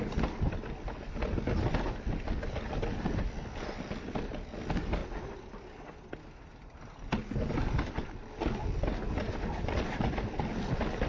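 Mountain bike rolling down a rocky trail: tyres on dirt and rock ledges with irregular knocks and rattles from the bike over a steady low rumble. It eases briefly about halfway through, then picks up again with a sharp knock.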